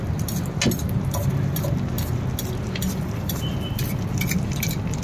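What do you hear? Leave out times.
Egg omelette frying in oil on a flat iron griddle: crackling and quick ticks from the hot oil.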